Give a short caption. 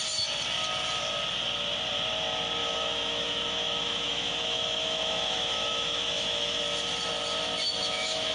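Massey Ferguson 385 tractor's diesel engine running steadily while the circular saw discs of its front-mounted hydraulic tree trimmer spin, giving a steady high whine. The spinning blades rasp and brush through leafy branches as they cut into the tree canopy.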